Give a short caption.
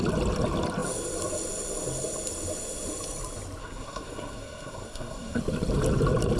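A scuba diver's regulator breathing underwater: a gush of exhaled bubbles alternating with a hissing inhale, about three slow breaths.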